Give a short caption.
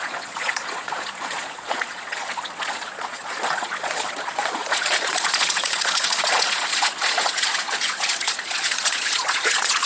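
A mixed-breed dog wading and splashing through a shallow stream: quick, irregular splashing and sloshing in two spells.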